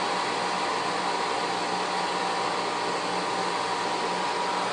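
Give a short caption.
DC motor with a heavy flywheel running under PWM MOSFET speed control: a steady whirring with whining tones.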